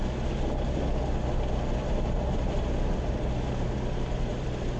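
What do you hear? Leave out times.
Steady road and engine noise of a car cruising on a highway, heard inside the cabin, with a low steady hum underneath.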